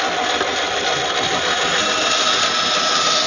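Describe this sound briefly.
Band saw running and cutting through a thick block of wood along a curve: a steady machine whine with a high note that comes and goes as the blade works through the cut.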